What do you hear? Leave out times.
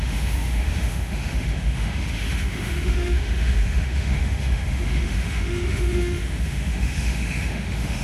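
Empty coal hopper cars of a unit train rolling past on the rails: a steady low rumble of wheels on track with occasional clicks.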